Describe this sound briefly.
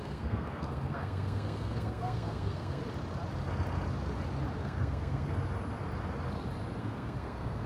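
City street ambience: road traffic running steadily along the adjacent road, a low engine rumble that swells and fades as vehicles pass.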